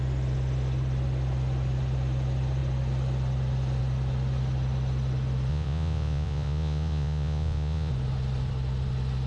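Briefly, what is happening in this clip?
Small two-stroke 360cc Daihatsu Hijet engine running loud and steady at an even speed.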